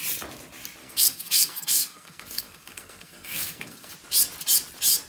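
Scratch-off lottery tickets being handled and scraped: a string of short, dry rasping strokes of a scraper on the coated card, mixed with paper handling.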